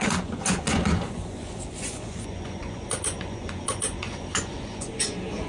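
Power cables and plugs being handled and plugged into a power strip on a desk: a quick run of plastic clicks and knocks, the loudest a little over half a second in, then lighter scattered clicks.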